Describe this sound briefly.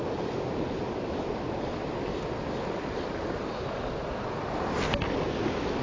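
Steady rush of a fast-flowing river, with wind buffeting the microphone and a few faint clicks and brief high swishes over it.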